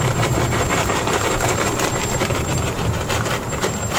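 Shredded cheese being shaken out of a plastic bag: faint, irregular crinkling and rustling of the bag, over a low steady hum.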